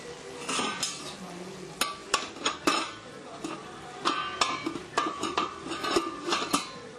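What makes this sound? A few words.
cookware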